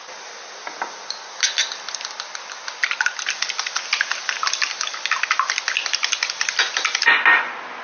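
A utensil stirring a mixture in a bowl: quick, irregular clinks against the bowl for several seconds, ending with a louder knock near the end.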